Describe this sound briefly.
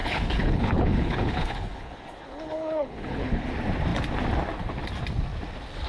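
Wind buffeting the microphone with the rumble and rattle of a mountain bike rolling fast down a dirt trail, broken by sharp knocks from bumps and rocks.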